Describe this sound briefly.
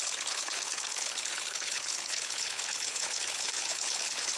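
Marbles rolling and rattling along a wooden water marble run, with water running down the course.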